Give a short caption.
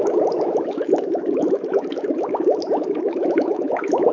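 Air bubbling steadily in an aquarium fish tank: a continuous, even burble of many small bubbles.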